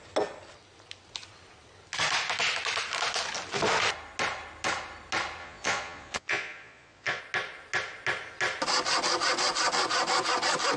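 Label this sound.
hand saw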